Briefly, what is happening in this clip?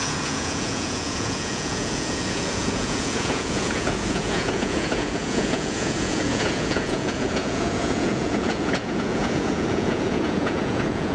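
New York subway train of R62A cars running past on the elevated steel structure: a steady rumble and clatter of wheels on rails.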